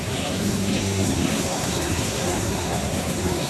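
Honeybees buzzing in a steady hum, with a few short bird chirps now and then.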